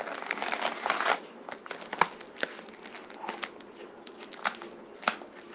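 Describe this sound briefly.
Plastic parcel wrapping crinkling as it is handled and picked open by hand.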